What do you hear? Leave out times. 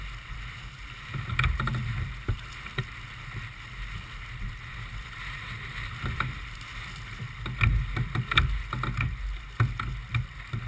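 A J/24 keelboat under sail: water rushing along the hull with a gusty low rumble of wind on the microphone, broken by a few sharp knocks.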